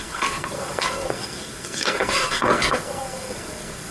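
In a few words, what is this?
handling noise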